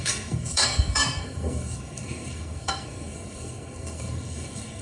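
A few light clinks against a stainless steel mixing bowl, about four in the first three seconds, as a hand mixes syrup and oil into flour; after that only a faint low hum.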